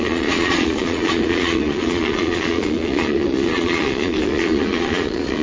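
Wheeled metal cart pushed along a concrete floor, its wheels and frame rattling with a steady rumble and irregular clicks.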